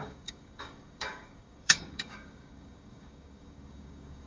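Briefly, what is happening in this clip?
A few scattered light clicks and knocks.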